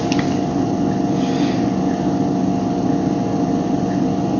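Steady low electrical hum, like mains hum, as room tone.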